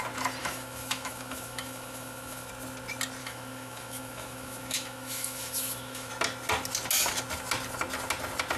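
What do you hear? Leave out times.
Scattered clicks, knocks and a scraping rattle of plastic parts and a screwdriver as the cassette mechanism of a Sony TC-WE435 double cassette deck is worked loose, over a faint steady hum.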